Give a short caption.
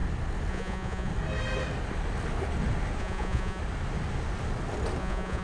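City street traffic heard from a moving car: a steady rumble of engine, tyre and road noise.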